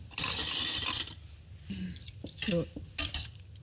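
Serving utensils scrape and clink against a pan and plate as sautéed asparagus and carrot pieces are dished out, with one dense scraping stretch of about a second near the start and lighter clinks after it.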